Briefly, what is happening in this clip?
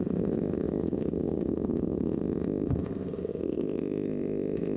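Orange two-stroke petrol chainsaw running.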